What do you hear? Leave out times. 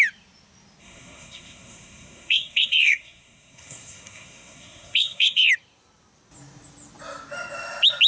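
Female red-whiskered bulbul calling.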